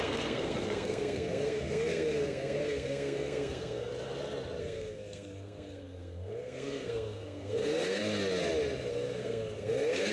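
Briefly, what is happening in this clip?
2013 Ski-Doo Summit X 800R E-TEC snowmobile's two-stroke twin engine revving hard and dropping back as the throttle is opened and released.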